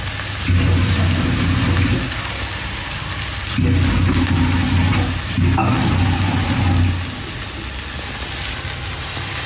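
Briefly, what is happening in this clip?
Chicken and onions frying with a steady sizzle in a steel kadai, turned with a long metal spatula that scrapes and clinks against the pan.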